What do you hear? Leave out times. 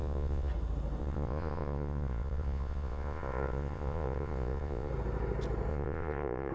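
A CH-47 Chinook tandem-rotor military helicopter flying past.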